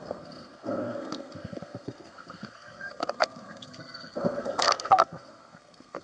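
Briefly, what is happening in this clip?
Underwater water noise: irregular bursts of bubbling and gurgling.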